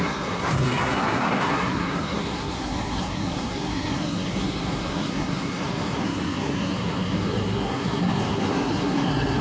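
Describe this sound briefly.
Silo corrugated-sheet roll forming machine running: a steady mechanical drone with several constant tones that grows gradually louder as the sheet feeds through the rolls.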